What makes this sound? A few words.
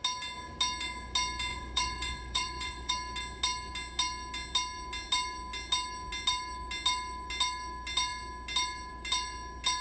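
crossing bell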